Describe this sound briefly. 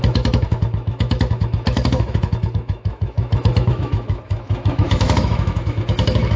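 Hero Honda single-cylinder four-stroke motorcycle running through a long homemade exhaust extension capped with a metal water pot, giving a deep, rapid thumping exhaust beat that rises and falls with the throttle. The beat is meant to imitate, and is likened by its builder to, a Royal Enfield Bullet.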